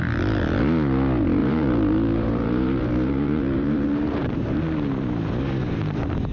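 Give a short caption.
A 450cc four-stroke motocross bike engine, ridden hard around a dirt track. The revs keep rising and falling through the whole stretch as the rider accelerates and shuts off for corners.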